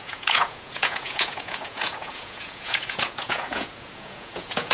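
Protective plastic film being peeled off a new laptop LCD panel: irregular crackling and short rasping strokes in several spurts.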